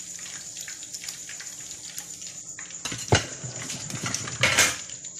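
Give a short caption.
Hot oil sizzling and crackling in a frying pan as deep-fried chicken wings are lifted out with tongs.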